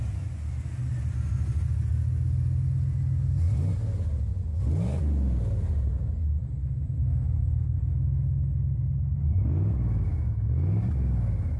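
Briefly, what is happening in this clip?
Corvette V8 in a Chevy pickup running loud, with a steady low idle rumble, revved in short blips again and again, a dozen or so times.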